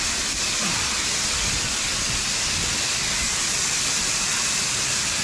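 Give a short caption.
Waterfall rushing: a loud, steady, even hiss of falling water, with irregular low rumbles underneath.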